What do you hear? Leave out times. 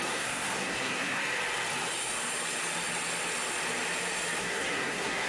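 Boat's V6 inboard engine idling steadily just after a cold start, run out of the water on a garden-hose flush hookup.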